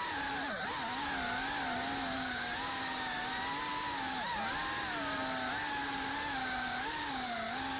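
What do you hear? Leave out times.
FPV racing quadcopter's brushless motors and propellers whining loudly and without a break. The pitch rises and dips constantly as the throttle changes while it weaves through the trees.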